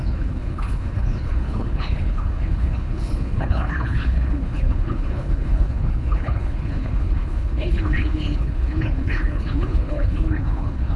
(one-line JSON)
{"title": "Taipei Botanical Garden - Hot and humid afternoon", "date": "2013-09-13 16:47:00", "description": "Hot and humid afternoon, Foreign caregivers and people coming and going, Sony PCM D50 + Soundman OKM II", "latitude": "25.03", "longitude": "121.51", "altitude": "9", "timezone": "Asia/Taipei"}